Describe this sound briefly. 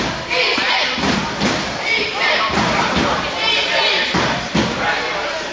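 Wheelchair rugby play in an echoing gym.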